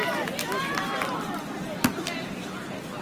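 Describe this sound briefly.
Scattered voices of players and onlookers calling and chatting around outdoor volleyball courts, with a few sharp smacks.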